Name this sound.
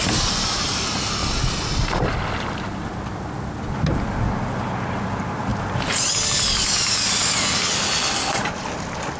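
fishing reel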